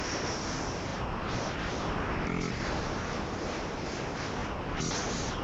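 Battery-powered eBrush marker airbrush running, blowing air across the marker's nib to spray ink onto fabric: a steady hiss.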